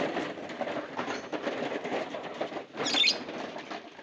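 Plastic toy truck rattling and clattering as it is pulled over an uneven stone path, a dense run of small clicks and knocks. A brief high squeak about three seconds in.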